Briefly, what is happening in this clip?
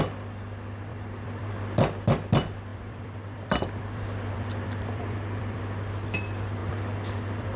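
A pestle pounding pieces of fresh ginger flat on a wooden cutting board.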